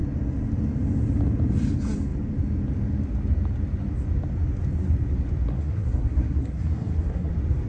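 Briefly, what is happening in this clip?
Steady low rumble inside the cabin of a Boeing 787-9 taxiing after landing: its GEnx-1B engines at low thrust and the airliner rolling on the taxiway.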